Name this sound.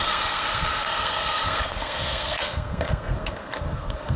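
electric motor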